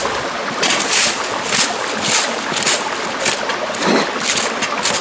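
Dry leaves rustling and scraping as a gloved hand sweeps them aside on the forest floor, in short strokes about every half second, over the steady rush of a nearby creek.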